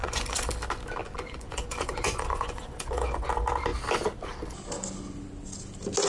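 Plastic clicks and rattles from BTicino Matix socket modules and their mounting frame being pushed into a wall box and screwed down with a screwdriver. There is a sharper clack near the end as the cover plate is brought up.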